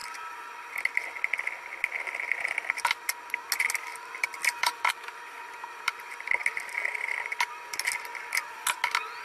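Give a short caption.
Irregular clicks and light rattles of wires and plastic housing parts being handled and pressed into place inside a Zojirushi water boiler during reassembly.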